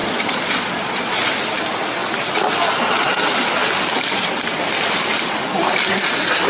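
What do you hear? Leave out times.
Forest ambience: a steady high-pitched insect drone, with leaves and branches rustling and snapping as macaques climb through the canopy.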